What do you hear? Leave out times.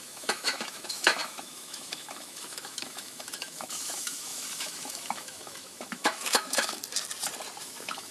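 Fish sizzling on the grate of a Magma gas grill.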